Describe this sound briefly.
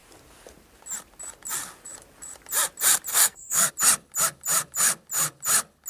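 Cordless drill/driver with a Phillips bit driving the screws into a brass deadbolt latch-bolt faceplate. A few faint sounds come first.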